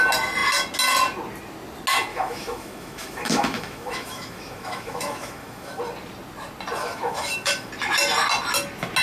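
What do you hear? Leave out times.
A baby knocking and stirring kitchen utensils in a small saucepan.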